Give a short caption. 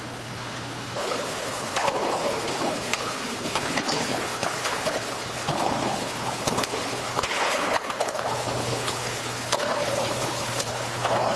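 Skateboard wheels rolling over smooth hard floors, with several sharp clacks of the board popping and landing, over a steady low hum.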